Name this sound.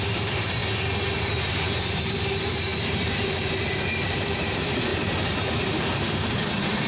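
freight train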